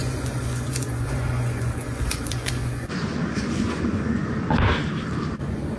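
Steady low hum with faint patter and ticks, then, after a change in the sound, a single sharp knock near the end as a wooden cutting board is set down on a stone countertop.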